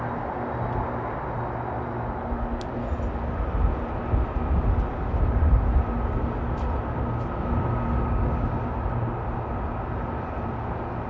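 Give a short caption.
Passenger train standing at a station platform, its engines giving a steady low rumble.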